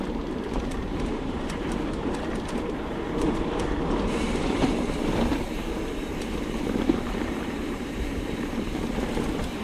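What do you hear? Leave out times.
Mountain bike ridden downhill over a rough dirt trail.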